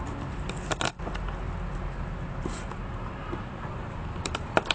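Knife tapping and clicking on a wooden cutting board while garlic cloves are peeled and crushed: a few sharp clicks about a second in and several more near the end, over a steady low background noise.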